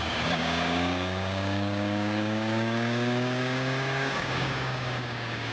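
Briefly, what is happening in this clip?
Triumph Sprint ST 955i's three-cylinder engine heard from the rider's seat, its revs climbing and falling again and again as it accelerates out of bends and slows into them, with a few abrupt pitch changes at gear shifts. A steady rush of wind runs underneath.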